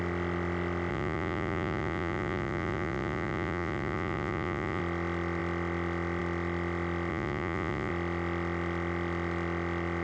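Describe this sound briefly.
A twin-cylinder 300 W, 60 L/min portable air compressor running steadily as it inflates a car tyre from flat, a continuous motor-and-piston drone.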